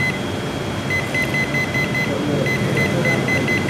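Ricoh copier control panel beeping at each touch of its arrow keys: runs of short, identical high beeps, about five a second, in three bursts. A steady machine hum runs underneath.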